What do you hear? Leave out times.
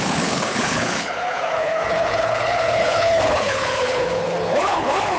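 Formula 1 car's Mercedes 2.4-litre V8 held at high revs in the pit box during a stop delayed by a problem engaging neutral.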